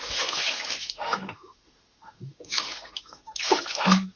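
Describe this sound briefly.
Water pouring and splashing.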